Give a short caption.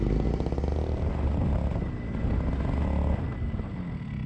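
Two-stroke racing kart engine heard onboard, revving up and down: the pitch climbs on the straights and drops each time the throttle is lifted for a corner, over and over.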